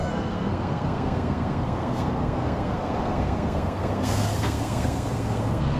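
Steady workshop background noise: a dense rushing sound over a low steady hum, with a brief high hiss about three and a half seconds in.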